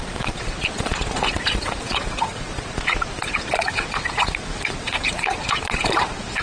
Soundscapes > Nature
STeDe Golena San Massimo point 6, Adrian, Andrea, Luana & Victoria
Underwater sound taken using Zoom H1 recording device in the Canale Piovego, Padova.
STeDe, Hydrography, naturesounds